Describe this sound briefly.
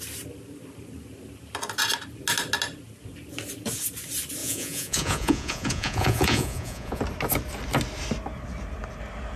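Irregular knocks and thuds with rustling from hands-on work inside a small boat cabin: panels, tools and a cable being handled.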